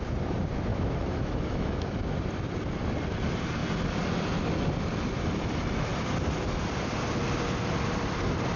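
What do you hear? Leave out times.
Steady wind noise on the microphone and road noise from riding a motorcycle through traffic, with engine and traffic sound underneath.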